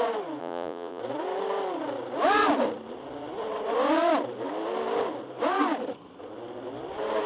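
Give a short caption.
FPV quadcopter's brushless motors and propellers whining, heard from the camera mounted on the quad, the pitch sweeping up and down with the throttle.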